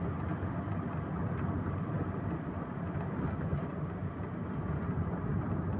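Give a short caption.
Car driving along a road: steady road and engine noise heard from inside the cabin.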